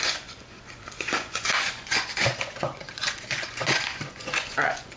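Plastic blister packaging of a fishing crankbait being pried and torn open by hand: irregular crackling with sharp clicks.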